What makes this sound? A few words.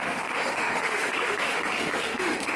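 children singing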